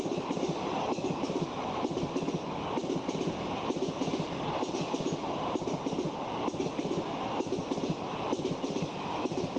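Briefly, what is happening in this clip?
Passenger coaches of an express train passing through a station at high speed: a loud, steady rushing rumble with a regular clickety-clack of wheels over rail joints.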